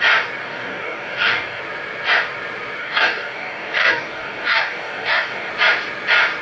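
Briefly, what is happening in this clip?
Model steam locomotive's sound decoder through its small onboard speaker: a short hiss of steam.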